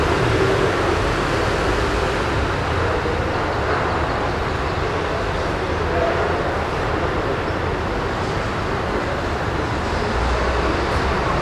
El Raval, Barcelone, Espagne - Joaquin Costa
Recording of joaquin costa noises - Sony recorder
Barcelona, Spain, 25 March 2014, 20:00